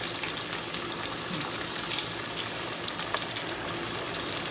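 Battered catfish pieces deep-frying in hot grease: a steady sizzle with scattered small crackles and pops as the pieces are turned with metal tongs.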